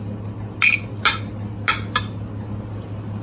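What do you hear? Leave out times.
Metal knife and fork clinking and scraping against a china plate while a slice of roast stuffed chicken breast is cut: scattered short clinks.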